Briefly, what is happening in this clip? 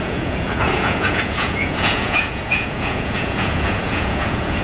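Mixed freight train of covered hoppers and boxcars rolling past: a steady rumble of steel wheels on rail.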